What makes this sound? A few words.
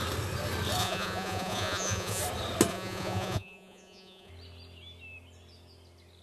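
birds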